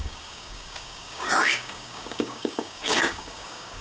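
Two short breathy sounds from a person, about a second and a half apart. The first is the louder, and a few faint clicks fall between them.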